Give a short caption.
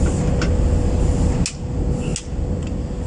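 A handful of sharp, separate metallic clicks from a long-handled socket wrench working the cylinder head bolts of a Mercedes-Benz Actros truck engine, over a steady low background noise.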